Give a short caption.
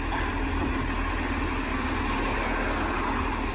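Diesel engine of an Iveco side-loader garbage truck running steadily at idle.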